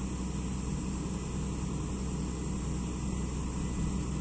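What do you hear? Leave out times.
An engine running steadily at idle, a low even hum, with two short sharp knocks.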